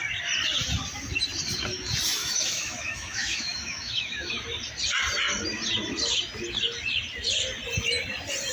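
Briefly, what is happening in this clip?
Many small birds chirping and twittering together in a continuous dense chorus of quick high notes.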